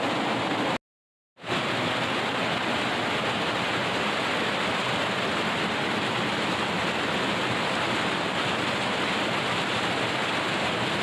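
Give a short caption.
Water pouring over a small rocky waterfall and cascading down a stream: a steady rush of water.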